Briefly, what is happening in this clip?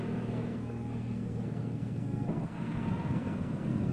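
Piper Comanche 250 single-engine propeller plane with a steady engine drone.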